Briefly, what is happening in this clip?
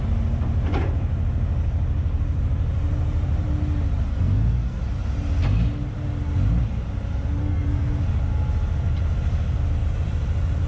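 Diesel engines of heavy earthmoving machines, a crawler bulldozer and an excavator, running at work with a steady low drone.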